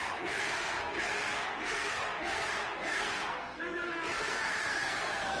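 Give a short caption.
A team of youth baseball players shouting a team chant together in unison from a crouched huddle, very loud, in short rhythmic phrases with brief breaks between them.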